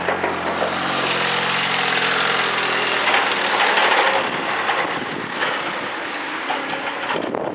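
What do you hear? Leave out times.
Cars pulling away over a level crossing as the barrier rises.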